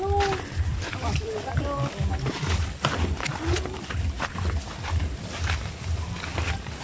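Leaves and branches rustling and crackling as someone walks through dense brush, with foliage brushing against the microphone, and a few short wordless vocal sounds in the first half.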